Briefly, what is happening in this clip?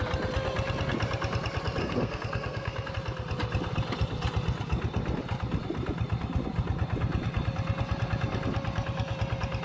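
Two-wheel hand tractor's single-cylinder diesel engine running steadily under load in a flooded rice paddy.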